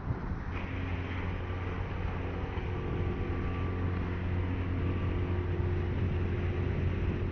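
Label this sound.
outboard motor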